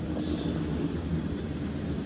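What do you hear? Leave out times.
Freight train cars rolling past: a steady rumble of wheels on the rails.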